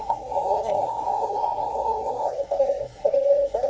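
Icom IC-7600 transceiver receiving Morse code on the 80-metre CW band. First a hiss of band noise with several overlapping CW signals squeezed through the narrow receive filter, then from about halfway a single strong station keying a steady tone in dots and dashes.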